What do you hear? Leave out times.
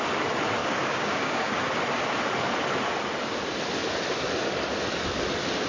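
Mountain stream rushing over boulders and stones in shallow rapids, a steady, loud rush of water.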